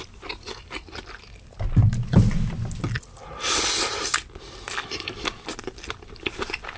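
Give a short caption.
A person chewing sushi close to the microphone: crunchy, wet mouth sounds with many small clicks.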